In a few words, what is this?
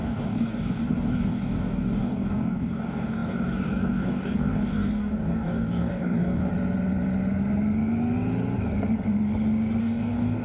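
motorcycle engine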